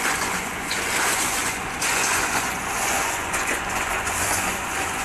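Plastic bag and foil candy wrappers rustling and crinkling as handfuls of candy packets are pulled out and tipped onto a pile, with many small sharp crackles.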